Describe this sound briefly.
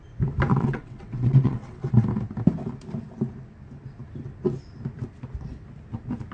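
Hands working a plastic paint bucket and the plastic tap fitting set through its wall: irregular light knocks, scrapes and clicks of plastic being handled.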